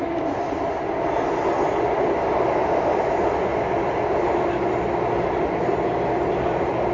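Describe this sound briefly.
Singapore MRT Circle Line train running between stations, heard from inside the passenger car.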